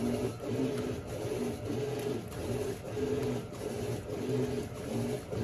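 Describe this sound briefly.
Electrolux LQ11 Turbo Flex top-loading washing machine agitating: its motor hum pulses in a quick, steady rhythm as the agitator swings back and forth.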